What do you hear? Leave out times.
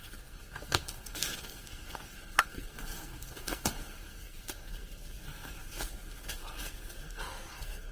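Footsteps climbing through dry leaf litter and twigs: faint, irregular crunches, crackles and snaps.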